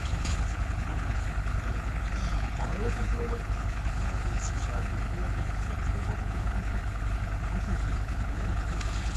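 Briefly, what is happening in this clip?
Wind rumbling steadily on the microphone, with faint distant voices now and then.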